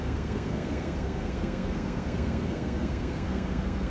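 Steady low rumble of engine and road noise heard inside a moving bus.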